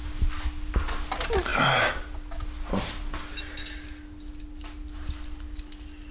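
Keys jingling and clothing and handling rustle as a person climbs into a van's driver's seat, with a faint steady hum underneath.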